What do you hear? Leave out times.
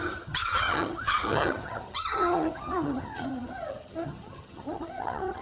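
A litter of German Shorthaired Pointer puppies whimpering and yipping, many high, sliding cries overlapping.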